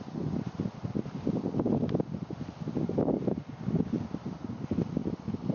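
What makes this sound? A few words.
wind noise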